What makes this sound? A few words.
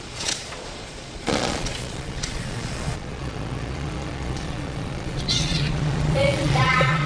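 kitten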